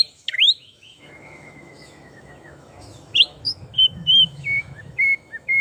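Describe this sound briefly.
White-rumped shama singing. It opens with a fast run of repeated whistles, each sliding downward. After a short pause it gives a quickening series of lower notes.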